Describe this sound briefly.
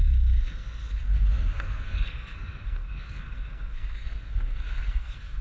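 Wind rumbling on an action camera's microphone, with a steady hiss of skis on snow.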